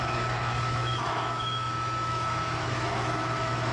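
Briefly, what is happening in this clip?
Car lift's electric hydraulic pump running with a steady hum.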